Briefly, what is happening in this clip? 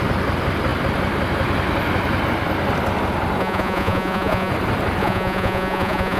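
Heavy trucks' diesel engines running as they drive out, a steady, loud mix of engine and exhaust noise.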